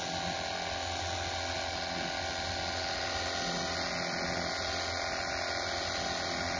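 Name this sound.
pressure washer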